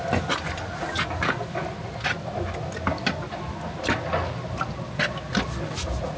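Water lapping and dripping with small irregular ticks and taps as a metal gold pan is tilted and swirled over a basin of water.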